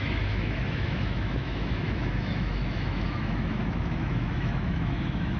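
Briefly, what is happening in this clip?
Steady low rumble of outdoor city noise, with no distinct events.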